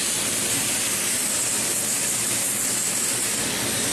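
Steady hiss of a water jet from a spray wand blasting into a perforated metal strainer basket and splashing onto the floor drain below, washing debris out of a chiller's water strainer.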